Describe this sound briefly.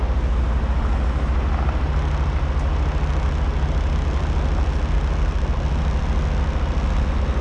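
Semi-truck diesel engine running steadily at low revs, heard from outside the cab.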